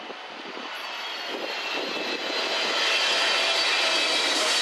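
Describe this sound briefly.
Emirates Boeing 777 on short final passing low overhead with its landing gear down.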